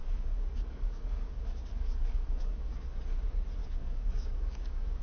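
Pen scratching across paper in short strokes as an equation is written by hand, over a steady low hum.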